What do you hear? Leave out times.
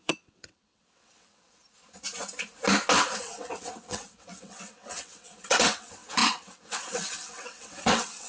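A cardboard shipping box being opened by hand: tape being pulled and torn off the lid.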